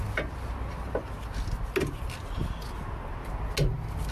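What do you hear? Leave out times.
Scattered small metal clinks and clicks of hand tools being handled, as a ratchet and socket are fitted onto a rear brake caliper carrier bolt.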